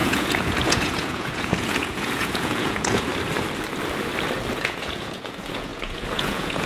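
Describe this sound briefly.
Many hollow plastic ball-pit balls clattering and rattling against each other as children dig and thrash through them, a continuous dense patter of small clicks.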